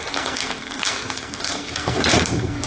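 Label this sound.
crisp packet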